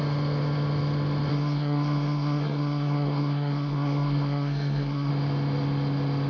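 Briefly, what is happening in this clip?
BMW K1200R Sport's inline four-cylinder engine through its stock exhaust, running at a steady note while ridden.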